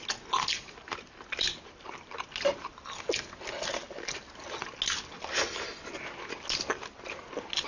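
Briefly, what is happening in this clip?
Two people biting and chewing crispy fried pork (chicharon bulaklak and bagnet), with many sharp, irregular crunches.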